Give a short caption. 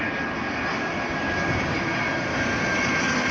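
Twin-engine jet airliner on landing approach passing low overhead.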